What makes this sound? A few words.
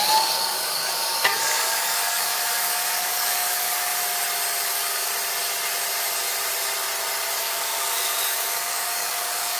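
table saw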